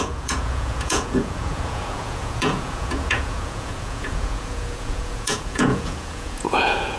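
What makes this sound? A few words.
circlip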